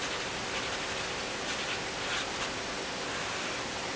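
Felt-tip pen writing on paper: a few faint, short scratching strokes as a couple of words are written.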